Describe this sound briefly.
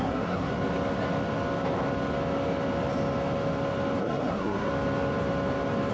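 Interior running noise of a JNR 169 series electric train at speed: steady rumbling of wheels on rail under a hum of several even tones from the traction motors and gearing.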